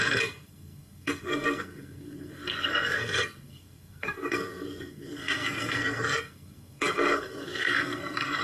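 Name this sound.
knife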